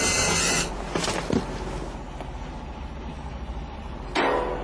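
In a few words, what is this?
power tool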